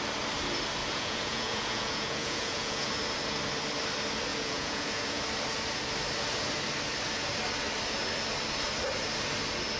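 Steady machine-shop noise of a running Müga XP4 42 SM CNC lathe installation with its parts conveyor: an even whooshing hum with a faint high steady tone over it.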